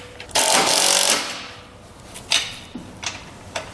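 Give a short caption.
Cordless drill with a 15 mm socket running in short spurts as it tightens the nuts on a trailer jack's mounting bolts.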